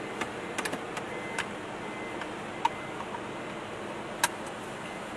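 Car seat belt being pulled across and buckled: scattered small clicks and rattles of the belt and its metal tongue, with one sharper click a little before the end as the latch engages, over a steady low hum.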